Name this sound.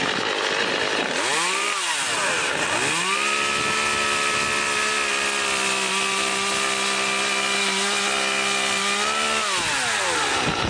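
chainsaw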